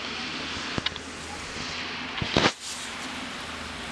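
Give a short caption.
Steady rain on a city street, with the hiss of a car's tyres passing on the wet road. A few sharp knocks cut through.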